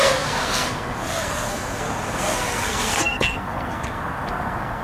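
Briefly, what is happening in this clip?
Emax Buzz FPV quadcopter flying back in over the grass.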